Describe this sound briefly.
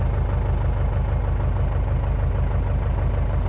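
Motorhome engine idling steadily with an even low pulse.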